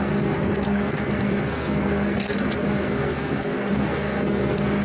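Steady drone of a running engine, with a few sharp clicks and a short scraping hiss as a strap wrench is worked around a spin-on fuel filter.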